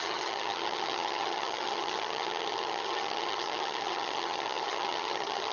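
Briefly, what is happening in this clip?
Home-movie film projector running steadily, with a motor hum and film-transport whir holding a few fixed tones.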